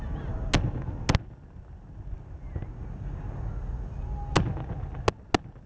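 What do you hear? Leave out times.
Aerial fireworks shells bursting: a string of sharp bangs, about eight in all.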